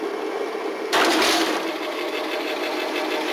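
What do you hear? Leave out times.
F&G spiral binding machine running steadily as it turns out a spiral coil, a continuous mechanical hum and rattle.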